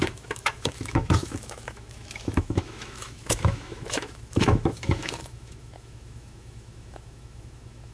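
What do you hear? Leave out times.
Stick blender knocking against the crock pot as it is worked by hand through stiff hot-process soap paste, with irregular clicks and soft thuds.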